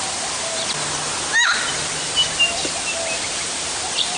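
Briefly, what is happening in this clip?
Helmeted friarbird calling.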